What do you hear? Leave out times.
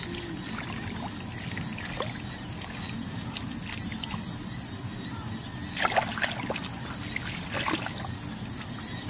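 Shallow muddy water sloshing as someone wades and gropes through it by hand, with scattered short splashes, over a steady background hiss.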